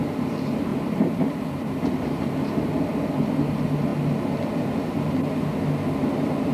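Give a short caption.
Running noise heard inside a moving passenger train carriage: a steady rumble of wheels on the track, with a few faint clicks.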